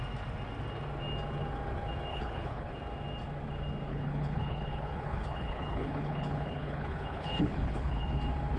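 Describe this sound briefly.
DAF XF truck's diesel engine running at low revs.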